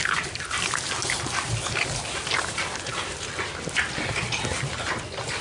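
Piglets rooting in straw bedding: rustling and small grunts, with one louder grunt at the very start.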